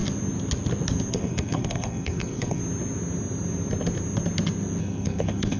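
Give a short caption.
Typing on a computer keyboard: irregular key clicks through most of the stretch.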